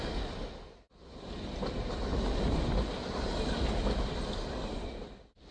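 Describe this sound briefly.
Loaded coal train passing close by: steel wheels rumbling and clacking over the rails.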